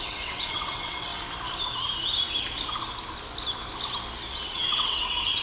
Bird sounds, Crowing sounds, Morning road in the mountains